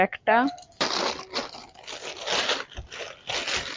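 Thin plastic clothing packet crinkling and rustling as it is handled and opened, an irregular rustle lasting about three seconds after a brief word.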